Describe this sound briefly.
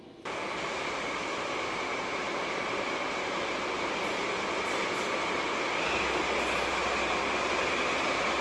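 JNR DD51 diesel-hydraulic locomotive running past close by, hauling a short rake of cars.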